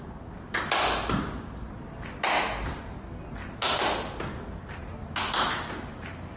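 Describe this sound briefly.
Hand claps and the smack of a rugby ball caught in both hands, in a repeating clap-catch drill.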